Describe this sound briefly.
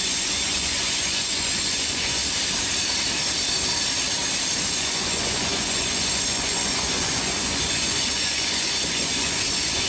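Railway carriage wheels running steadily along the track as the train takes a curve, with high, steady squealing from the wheels throughout.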